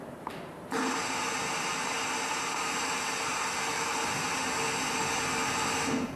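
A small electric motor-driven machine runs steadily for about five seconds, starting suddenly about half a second in and cutting off near the end, after a couple of small clicks.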